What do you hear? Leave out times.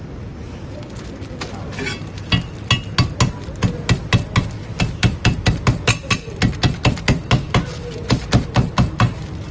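Chef's knife chopping garlic on a wooden cutting board.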